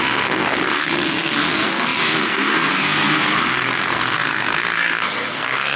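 A pack of motocross dirt bikes revving hard through a turn and accelerating away, their engines blending into a loud, steady buzz. A high held tone sounds for about a second at the start, and the engine noise fades near the end as the bikes move off.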